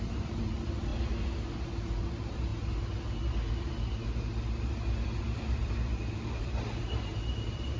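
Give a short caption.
New York City subway train standing in the station, humming steadily and low.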